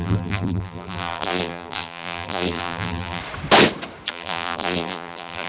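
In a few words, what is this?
gunshot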